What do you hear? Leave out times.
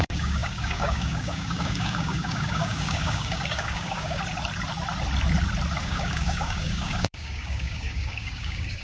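Shallow swamp stream trickling and burbling steadily as it flows around cypress knees, over a low rumble.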